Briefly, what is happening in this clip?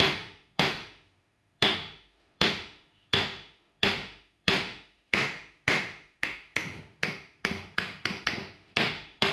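A hammer tapping around the rim of a ceiling fan motor's metal end cover to seat it on the body, each blow a sharp ringing metallic knock.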